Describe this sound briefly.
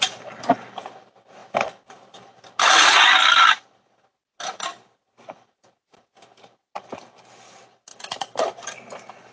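Handling and taping a cardboard shipping box: scattered clicks, knocks and rustles from the box and a packing-tape gun.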